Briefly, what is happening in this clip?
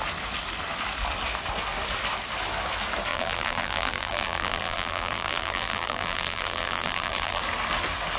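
Running water, a steady noise that slowly grows louder.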